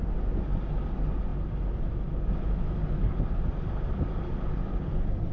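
Steady noise of a vehicle travelling along a road: engine, tyre and wind noise with no change in pace.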